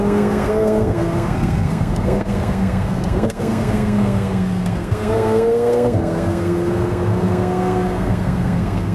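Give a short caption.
McLaren 720S twin-turbo V8 through a Valvetronic Designs valved titanium exhaust on stock downpipes, driven hard.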